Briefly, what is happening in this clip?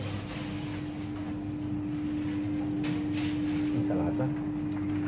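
Supermarket ambience: a steady hum under faint background voices, with rustling and handling noise from moving through the aisles.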